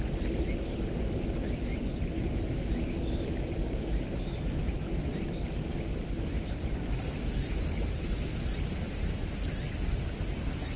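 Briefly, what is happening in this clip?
Light rain pattering on a lake's surface, faint scattered ticks over a steady high hiss, with a low wind rumble on the microphone.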